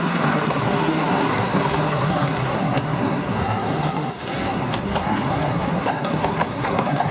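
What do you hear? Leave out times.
City street traffic fading in, with a vehicle engine's steady low hum.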